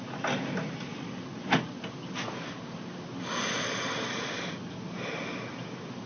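Kittens moving about on a shelf of books and plastic: a few faint clicks and taps, one sharp tap a little after a second in, and a soft rustle lasting about a second and a half from about three seconds in, in an otherwise quiet room.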